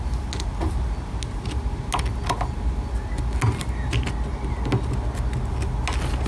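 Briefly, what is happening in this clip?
Thin metal pick clicking and scraping inside a small threaded hole in a steel lathe tailstock barrel as debris is picked out, in irregular sharp clicks.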